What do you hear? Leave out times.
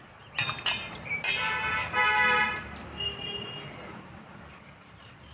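Birds chirping and calling in the background.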